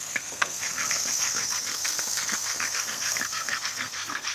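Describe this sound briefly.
Phuchka (puri) shells deep-frying in hot oil in an iron karahi.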